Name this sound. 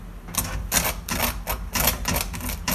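spoon on toast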